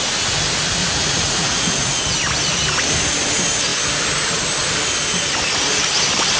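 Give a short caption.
Power drill running a step drill bit through thin aluminium sheet.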